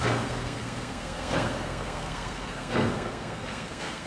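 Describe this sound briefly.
SY-class 2-8-2 steam locomotive working a loaded coal train.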